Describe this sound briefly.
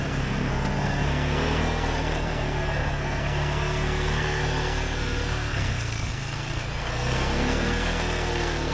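Arctic Cat 700 ATV engine revving up and down over and over as the quad is ridden through mud.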